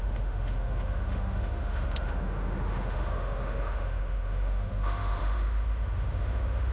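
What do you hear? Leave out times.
Inside a moving semi-truck's cab: steady engine and road drone.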